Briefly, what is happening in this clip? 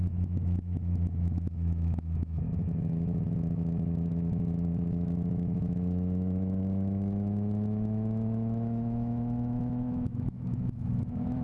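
Motorcycle engine running at speed.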